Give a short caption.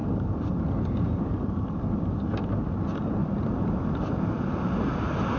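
Steady rolling rumble of a human-powered velomobile on asphalt, picked up through its fibreglass body shell, with scattered light clicks and rattles.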